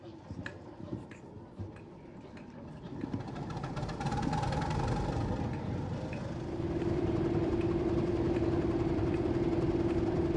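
Diesel locomotive engine starting up about three to four seconds in and then running steadily, with a steady droning tone joining about two-thirds of the way through. A few sharp clicks come near the start.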